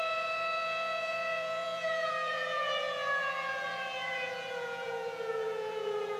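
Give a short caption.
Federal Signal Model 7 mechanical civil defense siren sounding the attack signal.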